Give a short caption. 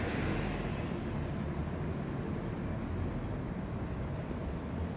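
Road traffic noise, a steady hum with low rumble.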